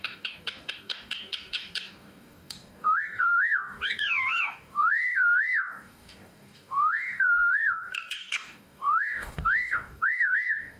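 A quick run of about a dozen sharp clicks, then an Indian ringneck parakeet whistling: a string of short, warbling whistled phrases, each rising, wavering and dropping away, repeated every second or so.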